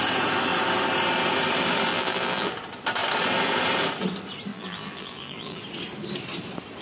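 An electric motor running with a steady hum, dipping briefly just under three seconds in, then cutting off about four seconds in. Faint light clicks and rustling follow.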